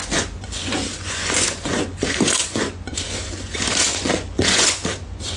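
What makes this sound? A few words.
slime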